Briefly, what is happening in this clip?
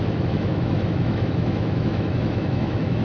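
German U-boat diesel engines running steadily: a low, unchanging drone with a fast, even pulsing beat.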